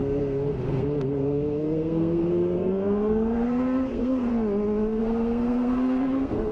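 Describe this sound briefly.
Kawasaki ZX-4RR's 399 cc inline-four through an aftermarket Zeus titanium-carbon muffler, ridden hard.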